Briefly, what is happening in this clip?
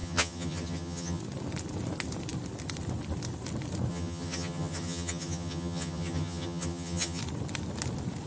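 Wood fire crackling: irregular sharp pops and snaps over a low, steady rumble of burning logs.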